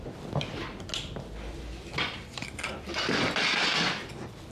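Metal hand tools clinking and clacking on a workbench, with a hiss of compressed air lasting about a second from the red shop air hose a little past the middle.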